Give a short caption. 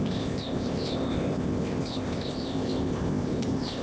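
Outdoor background noise: a steady low hum with faint, short high chirps scattered throughout.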